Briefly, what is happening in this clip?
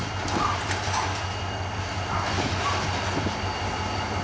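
A diesel-hauled passenger train rolls through the station, over a steady low diesel engine rumble.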